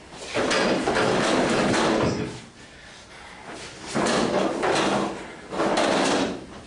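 Metal-framed classroom chairs and desks being shoved and tossed about, clattering in three noisy bouts: a long one about half a second in, then two shorter ones in the second half.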